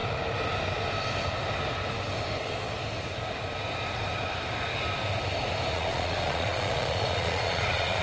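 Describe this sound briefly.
F-35A fighter's Pratt & Whitney F135 turbofan running at taxi power: a steady jet whine with several high, even tones over the roar.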